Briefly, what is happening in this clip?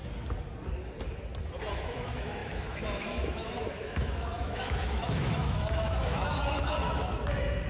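Basketball game sounds in a large gym: the ball bouncing on the hardwood court as it is dribbled, and players' voices calling out, echoing in the hall.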